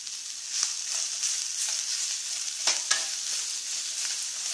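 Manathakkali greens and grated coconut sizzling in hot oil in a pan while being stirred and sautéed, a steady high hiss with a few sharp knocks, about a second in and again near three seconds.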